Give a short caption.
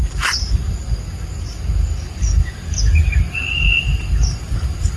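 Outdoor ambience: small birds chirping repeatedly over a steady high insect drone and a low rumble, with a few short squeaky calls and a couple of sharp clicks.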